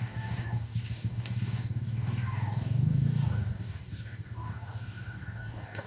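A steady low rumble, loudest about two and a half seconds in, with faint bird calls above it.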